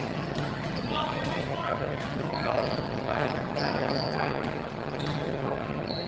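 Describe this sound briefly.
Basketball game in play in a large gym: the ball bouncing on the hardwood court in short sharp knocks, under a steady mix of crowd and player voices and shouts.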